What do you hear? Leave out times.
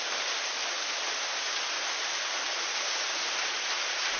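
Light rain falling: a steady, even hiss of drops.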